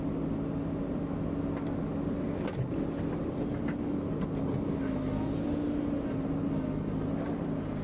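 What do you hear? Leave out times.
JCB backhoe loader's diesel engine running steadily while the backhoe digs, heard from inside the operator's cab. It is a loud, even hum whose pitch sags and recovers slightly a few times as the hydraulics take load.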